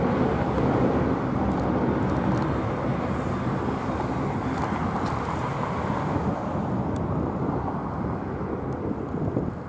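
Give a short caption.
Jet engines of a departing twin rear-engined McDonnell Douglas jetliner climbing away: a steady, deep roar that slowly fades as the aircraft recedes.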